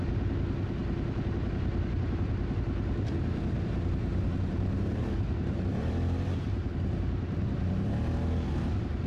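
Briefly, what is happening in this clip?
Quad (ATV) engine running steadily under load, a constant drone that holds its pitch.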